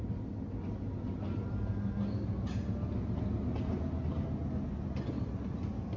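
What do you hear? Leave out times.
German-built diesel locomotive running loud as it rolls slowly past close by, hauling its coaches in to the platform. A steady low engine hum grows a little louder as the locomotive draws level.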